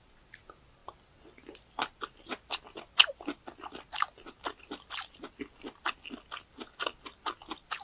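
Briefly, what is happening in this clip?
Close-miked chewing of soft snail meat: a steady run of clicking mouth sounds.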